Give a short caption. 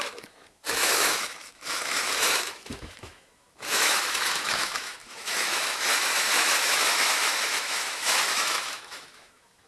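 Plastic bags and air-cushion packing rustling and crinkling in irregular bursts as they are handled in a cardboard box, with one longer stretch of steady rustling.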